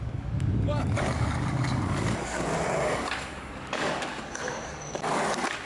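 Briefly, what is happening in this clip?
Skateboard wheels rolling on concrete pavement, with several sharp clacks of the board hitting the ground.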